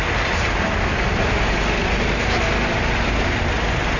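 Slow, heavy road traffic passing close by: the engines of a passenger jeepney, a van and cars running at low speed in a steady rumble.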